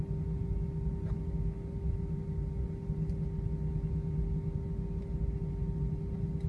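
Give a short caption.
Inside the cabin of an Airbus A320 taxiing on the ground.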